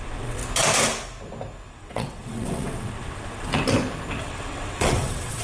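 Four sharp metal knocks and clunks, spaced about a second or more apart, the first the loudest with a short ring, as the front pump of a Chevy Turbo Hydramatic 350 automatic transmission is worked loose and drawn out of the case.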